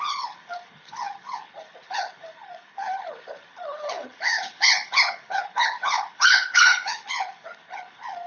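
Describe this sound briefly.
Four-week-old Entlebucher Mountain Dog puppies whimpering and yipping in short, high-pitched squeals.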